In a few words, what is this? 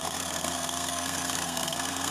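chainsaw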